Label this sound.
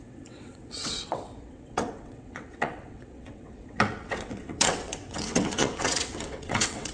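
ratchet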